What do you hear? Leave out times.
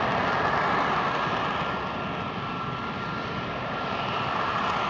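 F-35B Lightning II jet hovering, its engine and lift fan making a steady loud roar with a high whine held over it. The roar swells and eases a few times as the jet holds its hover.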